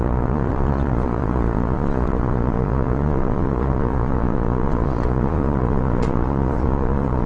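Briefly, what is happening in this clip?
Steady cabin drone of an Airbus A321neo in descent, heard from a window seat beside the engine: engine noise and rushing airflow with a faint steady hum, and an occasional faint click.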